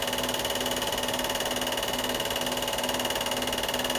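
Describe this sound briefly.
Steady mechanical whir and hum with a fast, even pulse.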